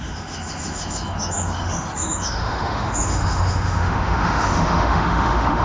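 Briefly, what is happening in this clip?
Birds singing, with repeated short chirps, over a steady noisy outdoor rumble that slowly grows louder.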